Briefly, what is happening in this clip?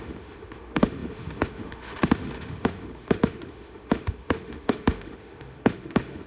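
Fireworks going off in a rapid, irregular barrage.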